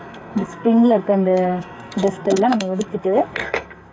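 A person's voice talking in short phrases.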